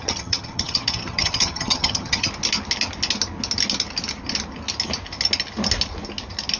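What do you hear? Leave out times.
Mini mill running with a small drill cutting into a thin copper tube.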